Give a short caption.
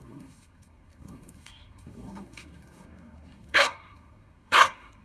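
Small Yorkshire terrier playing with a toy: a few soft low growls.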